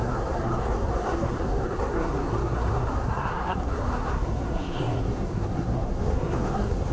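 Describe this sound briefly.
Yamaha R15M's single-cylinder engine through an aftermarket Akrapovic exhaust while riding, its pitch rising and falling repeatedly as the bike accelerates and eases off.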